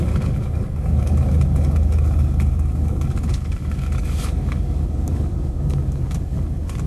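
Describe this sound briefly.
Low rumble of a car on the move, engine and road noise, swelling and easing several times.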